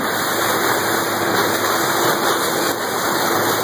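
Steady rushing noise of sea water and wind around a boat, with a faint steady low hum underneath.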